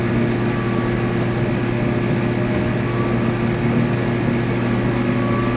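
Room tone: a steady low hum with an even hiss underneath, and no other sound.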